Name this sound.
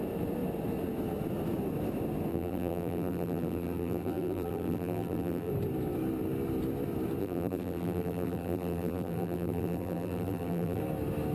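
dirt bike engine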